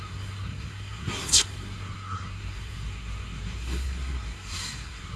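Steady low machine rumble, with a few faint short high beeps and one brief loud swishing noise about a second in.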